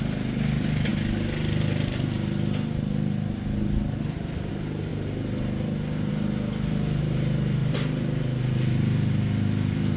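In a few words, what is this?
lawn aerator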